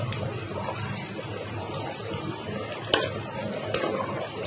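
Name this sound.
spoon and pot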